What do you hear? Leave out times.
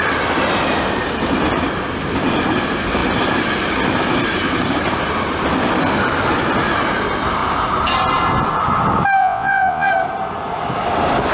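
Electric-hauled freight trains passing at speed close by, the wagons rumbling and clattering over the rails.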